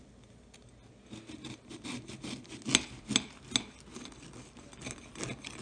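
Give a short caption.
Serrated bread knife sawing through a crusty loaf of soda bread in two runs of quick back-and-forth rasping strokes.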